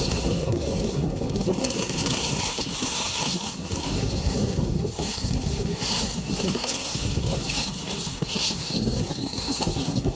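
Fishing boat's engine running steadily under wind and sea noise.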